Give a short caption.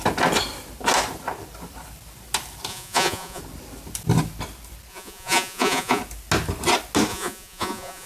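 Screwdriver and hands working a screw and plastic wheel-well trim: scattered irregular clicks and knocks.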